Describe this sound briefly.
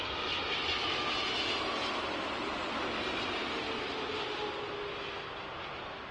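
Wide-body jet airliner's engines on approach.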